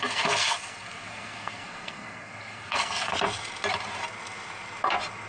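Spatula scraping and tapping on a frying pan as a cheese pizza is moved around in it, in three short bouts: at the start, about two and a half seconds in, and about four and a half seconds in.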